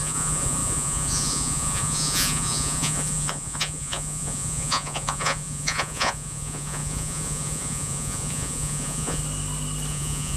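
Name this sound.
metal parts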